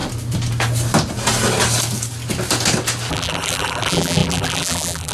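Cardboard shipping box being opened by hand: scratches, scrapes and rustles of tape and flaps, with a louder scrape about four seconds in, over a steady low hum.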